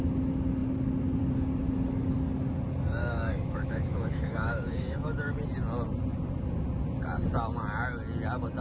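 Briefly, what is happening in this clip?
Truck cab noise while driving.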